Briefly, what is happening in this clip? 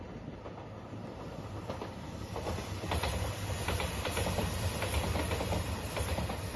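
JR Shikoku 2700 series diesel limited express train passing, its engines humming and its wheels clicking over the rail joints.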